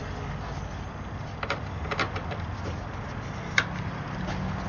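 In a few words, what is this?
hand tools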